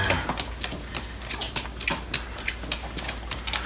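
Playing cards being dealt one at a time onto a cardboard box lid: a quick, irregular run of light card snaps and taps, several a second.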